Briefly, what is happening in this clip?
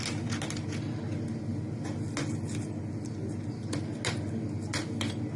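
Metal spoon clicking and scraping against a stainless steel square pastry ring as minced meat is spread and pressed into it, giving scattered light clicks over a steady low hum.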